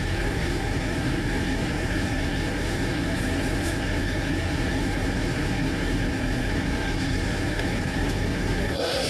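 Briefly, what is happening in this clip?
Mini excavator's diesel engine idling steadily.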